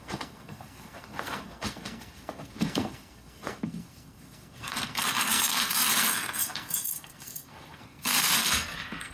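Small metal wire hooks clinking and scraping against a wooden shoe-rack frame as they are fitted into its holes: a few light clicks, then two bursts of scraping about four and a half and seven and a half seconds in, the second shorter and louder.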